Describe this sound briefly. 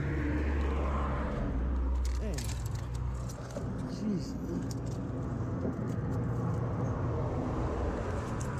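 Road traffic on the bridge: cars and trucks passing one after another, each swelling and fading over a steady low rumble. Occasional short clicks and rattles of close handling.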